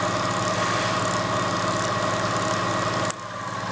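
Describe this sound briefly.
Vectrax 9 x 48 inch knee milling machine running.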